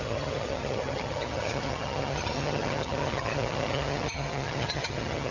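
A steady low rumble, with a few scattered clinks of a metal ladle and wire strainer against steel pots and bowls.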